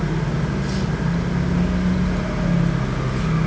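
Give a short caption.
A steady low hum.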